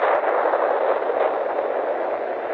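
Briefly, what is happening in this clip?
Fighter jet engine running at full power on takeoff, a steady roar on old, narrow-sounding film audio that slowly eases as the aircraft climbs away.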